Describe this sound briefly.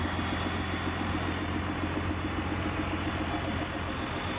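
A vehicle's engine idling steadily.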